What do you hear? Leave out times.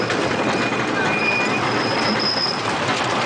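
Rolling Thunder's wooden roller coaster train rolling along its track: a steady rattle of wheels on the wooden track, with several short high wheel squeals.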